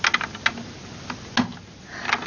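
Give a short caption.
Plastic clicks and taps of LEGO minifigures and pieces being handled and set down on a LEGO baseplate.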